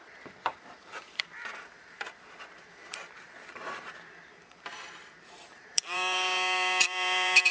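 Light knocks and rubs from gloved hands handling a rusty steel saw blade. About six seconds in, a mini hand drill's small motor starts with a steady high whine, and near the end its small abrasive disc touches the blade's steel edge several times in brief scrapes.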